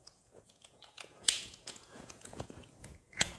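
A whiteboard marker being handled and set to the board: scattered light ticks and two sharp clicks, one about a second in and one near the end.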